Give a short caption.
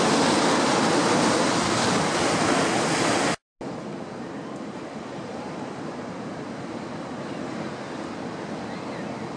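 Surf breaking on a sandy, rocky beach.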